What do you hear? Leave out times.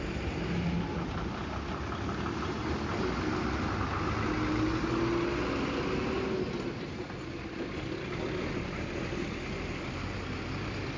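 Heavy loaded trucks passing close by one after another, their diesel engines running with steady tyre and road noise.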